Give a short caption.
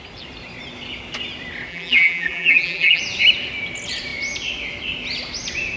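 Birds chirping and twittering in a continuous background chorus, with several louder clusters of quick, high chirps through it.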